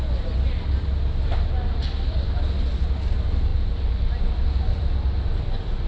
In the square outside the station